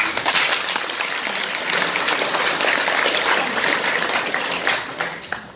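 Audience applauding in a hall, starting suddenly and dying away near the end.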